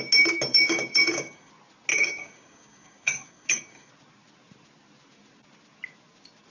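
Metal teaspoon stirring in a drinking glass of liquid, clinking against the glass about five times a second for nearly two seconds, each clink ringing briefly. Then three single clinks of the spoon on the glass, and a faint one near the end.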